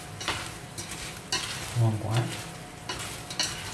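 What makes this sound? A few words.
stir-frying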